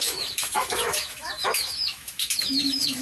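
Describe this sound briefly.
Small birds chirping.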